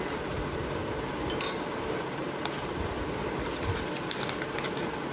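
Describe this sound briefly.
A metal spoon stirring damp semolina and curd in a glass bowl: soft scraping with a few light clinks of the spoon against the glass.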